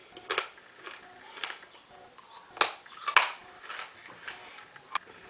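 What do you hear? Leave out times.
A person crunching hard mints in the mouth.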